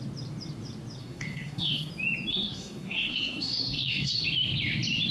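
Small forest songbirds chirping and singing: a run of short, high notes, many sliding downward, faint at first and louder from about one and a half seconds in.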